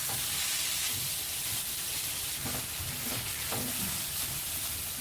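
Grated raw mango and green chillies sizzling steadily in oil in a steel kadai, with a wooden spatula stirring and scraping the pan in short strokes now and then. The mango is being fried slowly to soften it.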